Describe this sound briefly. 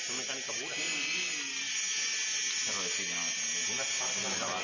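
Mini rotary tool spinning a fibre cut-off disc, grinding a steel hairpin into a tapered antenna mast and throwing sparks. Its high whine dips in pitch several times as the pin is pressed against the disc.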